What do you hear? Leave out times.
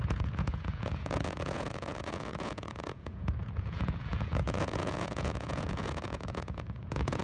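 Fireworks display in a dense barrage: aerial shells bursting in rapid, overlapping bangs with no gaps between them.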